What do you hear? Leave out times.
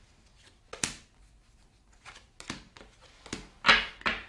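A deck of tarot cards shuffled by hand: a run of soft flicking and riffling clicks.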